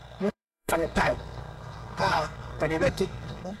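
Short spoken phrases that the recogniser did not write down, over a steady background hiss. The sound cuts out completely for a moment about half a second in.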